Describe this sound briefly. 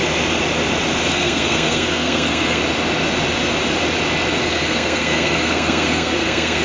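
Airbus A320neo jet engines running steadily, a constant rushing noise with a high whine over it.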